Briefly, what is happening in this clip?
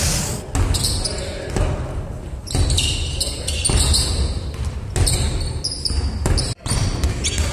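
Basketballs bouncing on a hardwood court in a large, echoing arena, many quick thuds overlapping, with players' voices calling out over them.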